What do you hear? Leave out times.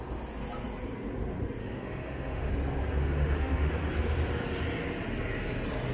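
City buses driving past close, one after another: a low diesel engine rumble that swells and fades as each passes, over steady street traffic noise.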